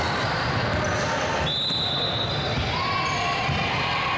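Basketball game in a gym: the ball bouncing on the court amid voices echoing around the hall, with short high squeals; one high squeal lasts about a second, a little under halfway in.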